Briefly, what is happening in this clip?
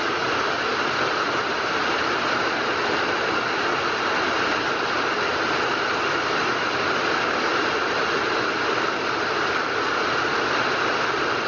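Heavy rain falling steadily: a loud, even hiss with no letup.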